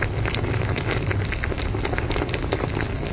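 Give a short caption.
Sauce bubbling and sizzling around a whole chicken simmering in a pot: a steady crackle of many small pops.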